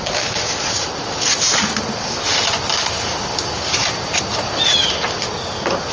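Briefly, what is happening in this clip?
Pieces of heat-treated chert clicking and clinking against each other as they are picked out of the sand in a turkey roaster: scattered, irregular light knocks of stone on stone.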